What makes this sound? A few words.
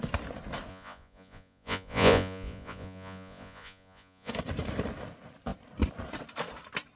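hand tools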